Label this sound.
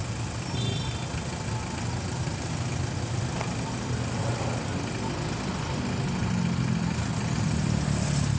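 traffic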